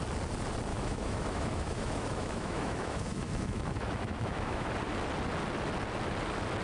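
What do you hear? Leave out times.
Multirotor drone's propellers and motors heard from on board the drone: a loud, steady whir mixed with the rush of prop wash and wind on the microphone.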